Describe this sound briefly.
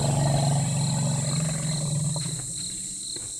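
Elephant calling.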